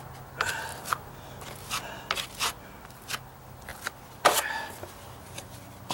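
Metal putty knife scraping and clicking as patching compound is spread over a deck stair tread and scooped from a mud pan: a series of short, uneven scrapes and taps, the loudest about four seconds in.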